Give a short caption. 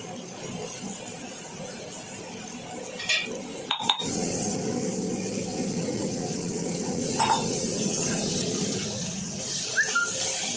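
Vegetables sizzling as they fry in hot oil in a kadai, a steady hiss, with a few short scrapes and knocks of a spatula against the pan.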